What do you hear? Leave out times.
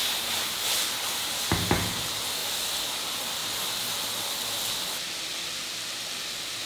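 Mooli sabzi sizzling in a kadai while a spatula stirs it.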